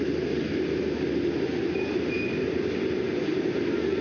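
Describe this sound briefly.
Heritage train's wooden passenger carriages rolling past close by, a steady rumble of wheels on rail.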